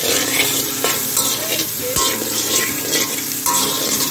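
Raw papaya cubes sizzling in sesame oil in an iron kadai, with a perforated metal spatula scraping and knocking against the pan as they are stirred.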